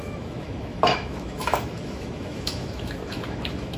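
Small plastic tasting cups being sipped from and handled on a wooden table, with two short sounds about a second in and just under two seconds in, then a few faint ticks.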